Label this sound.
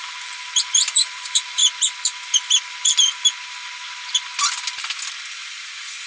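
squeak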